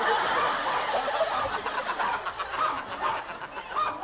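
Small dogs yapping and barking together in quick, overlapping yelps.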